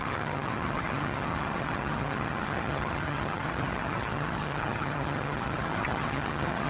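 Steady wash of distant road traffic, with one faint click near the end.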